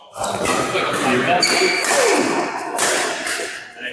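Badminton play in a large hall: racket strikes on the shuttlecock and court shoes squeaking on the court floor, with voices in the hall.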